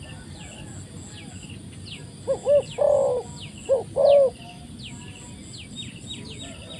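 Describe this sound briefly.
Spotted dove cooing in short phrases of two or three low notes.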